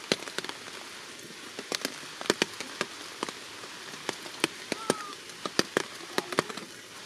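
Rain falling with a steady hiss, while large drops strike close by as sharp, irregular taps, several a second.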